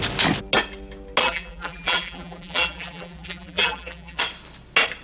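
Repeated sharp clinks of a hand tool tapping at the front of a stone-and-clay wood-fired pottery kiln, irregular, about one to two a second, each with a short ring.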